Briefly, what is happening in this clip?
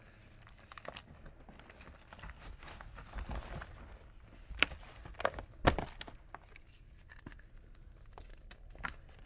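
Blocks of gym chalk being squeezed and crumbled by hand into loose chalk powder: an irregular run of soft, powdery crunches and crackles.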